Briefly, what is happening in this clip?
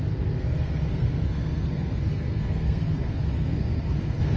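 Steady low rumble inside an Airbus A320 cockpit as the jet taxis over concrete, with the engines running at low taxi power.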